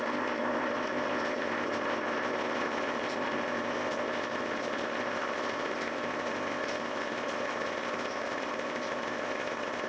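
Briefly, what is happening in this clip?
Home-movie film projector running: a steady mechanical whir with a light clatter.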